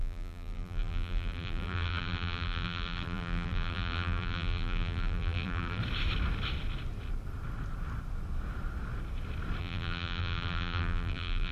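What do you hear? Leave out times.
Wind rushing over the microphone of a camera carried in paragliding flight.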